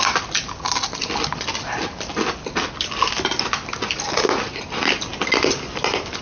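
Several people chewing and biting into crispy deep-fried street food, with irregular crunches and wet mouth smacks.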